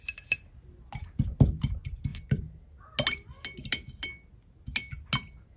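Irregular light clinks and taps of a tool against small paint dishes as gouache colours are mixed, with a few duller knocks about one and a half seconds in.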